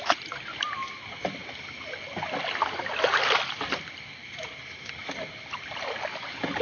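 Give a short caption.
Wet gill net being hauled hand over hand over the side of a small fishing boat: irregular splashes, drips and sharp knocks of the net and hands against the hull, over a steady wash of water.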